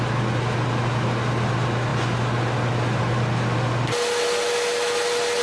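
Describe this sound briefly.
Steady mechanical hum of a running shop machine or fan.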